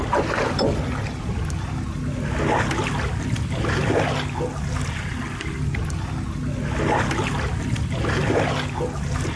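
Water sloshing and rushing against a sailing trimaran's hull in swells about every second and a half, over a steady low hum. Two sharp knocks in the first second.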